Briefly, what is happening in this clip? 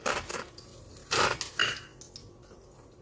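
A hot knife cutting down through a plastic blister pack of Smarties: several short bouts of crinkling and crackling plastic.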